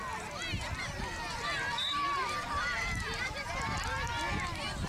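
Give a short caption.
Several voices, many of them children's, talking and calling out over one another outdoors, with a few low thumps mixed in.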